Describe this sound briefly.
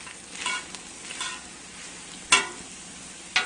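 Ground beef, onions and sweetcorn sizzling on a steel griddle plate on a gas grill, with a metal scraper scraping and clacking against the plate as the food is mixed and pushed into a pile.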